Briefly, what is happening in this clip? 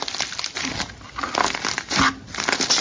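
Pink fluffy slime with foam beads mixed in being squeezed and stretched by hand, giving a dense, continuous run of small crackles and pops.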